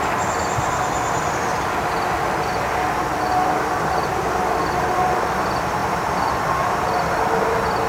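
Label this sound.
warning siren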